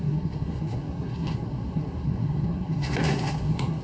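Cardboard cracker box being handled and turned over in the hands: faint scraping, a short crackle about three seconds in, then a couple of light clicks, over a steady low hum.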